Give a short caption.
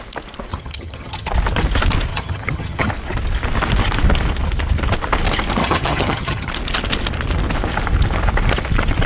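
Mountain bike descending a rocky trail of loose limestone: tyres crunching and knocking over stones in a dense, uneven clatter, with the bike rattling over the bumps. Wind rumbles on the camera microphone, louder at speed.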